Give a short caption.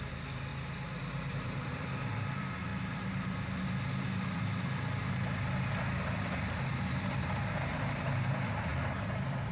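Two diesel locomotives approaching slowly, their engine rumble growing gradually louder as they draw near.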